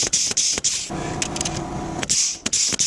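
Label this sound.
nail gun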